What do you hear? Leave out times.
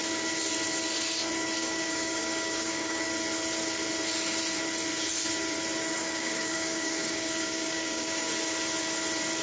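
Vacuum cleaner running with a steady motor whine as its hose and crevice tool suck fluff and dust out of a Dyson cleaner head's soleplate, with uneven hissing rushes of air each time the nozzle is pressed against the plastic or comes clear of it.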